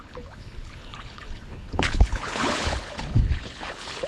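Kayak paddle strokes splashing the creek water, starting about two seconds in, with a second splash near the end and low knocks among them.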